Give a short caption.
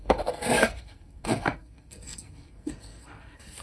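Foam and cardboard packaging inserts rubbing and scraping as they are pulled out of a cardboard tube box, in several short bursts.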